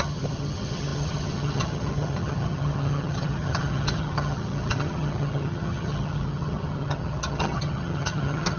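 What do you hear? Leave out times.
Food sizzling in a steel wok as it is stir-fried with a metal ladle, with scattered sharp clicks of the ladle knocking and scraping the pan, over a steady low rumble.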